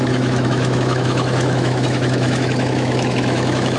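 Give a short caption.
A vehicle engine running steadily at one speed, close to the microphone.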